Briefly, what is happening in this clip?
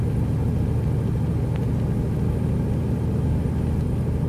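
Detroit Series 60 diesel of a 1999 Peterbilt 379 with straight pipes, running steadily under way with a deep, even drone heard from inside the cab.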